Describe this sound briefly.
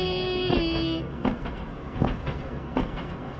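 Train running along the track, its wheels clicking over the rail joints in a steady, even rhythm over a continuous low rumble.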